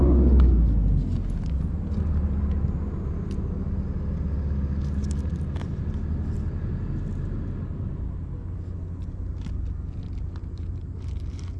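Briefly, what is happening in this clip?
A motor vehicle passes.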